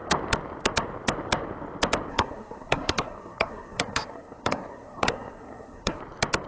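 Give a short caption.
Fireworks display.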